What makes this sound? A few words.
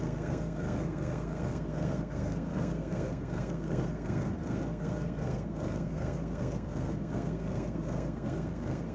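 bus engine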